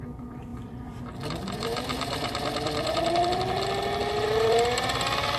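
Electric motor of an IKA Eurostar power control-visc overhead stirrer running up as its speed knob is turned: a whine that sets in about one and a half seconds in and rises steadily in pitch and loudness.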